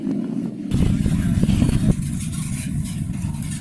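Freight train wagons in a rail yard: a steady low rumble that becomes heavier about a second in, with a few short metallic knocks over the next second.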